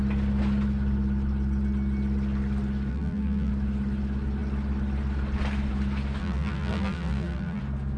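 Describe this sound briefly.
Small fishing boat's engine running steadily, a low even hum with a few faint clicks over it.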